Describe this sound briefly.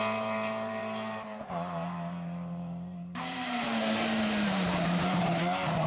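Toyota Yaris rally car engines revving hard, the pitch rising and falling over and over as the cars accelerate, lift and change gear through bends. Several passes are cut together.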